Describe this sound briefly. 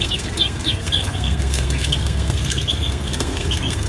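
Ducklings peeping faintly in many short, high chirps while pecking grain from a metal bowl, with scattered sharp taps.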